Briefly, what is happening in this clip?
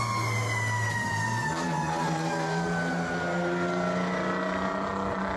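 Fire engine siren holding a high steady pitch.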